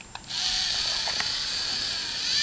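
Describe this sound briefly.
LEGO Mindstorms NXT robot's drive motors whining, the pitch constantly sliding up and down as the motor speeds change while it steers along a line.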